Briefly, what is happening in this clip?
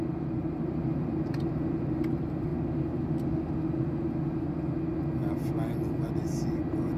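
Airliner cabin noise in the climb after takeoff: a loud, steady rush of jet engines and airflow with a low hum.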